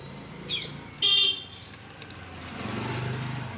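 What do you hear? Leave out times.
Street traffic.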